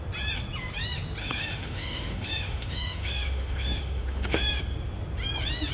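Several small birds chirping over and over in quick, high, arched notes, a few each second, over a low steady rumble. A few sharp clicks are heard, one near the start and two more around the middle.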